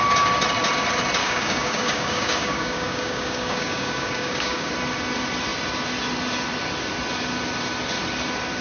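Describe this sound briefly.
Automatic horizontal hydraulic baler running, its hydraulic power unit giving a steady hum with several held tones.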